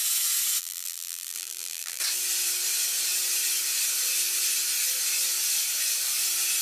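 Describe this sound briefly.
Iroaster600 coffee roaster running with a steady motor hum.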